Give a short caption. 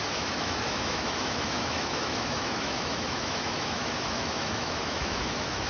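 Heavy rain pouring down, a steady dense hiss.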